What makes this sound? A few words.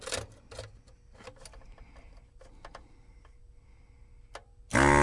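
desoldering gun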